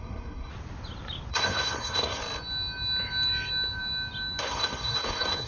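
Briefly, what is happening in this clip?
Telephone bell ringing in a double-ring pattern.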